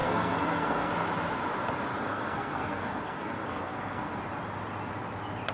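Outdoor street ambience: a steady background rumble that slowly fades, with small birds chirping in short high notes and two sharp clicks near the end.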